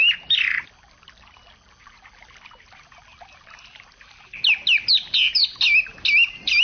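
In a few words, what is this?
songbird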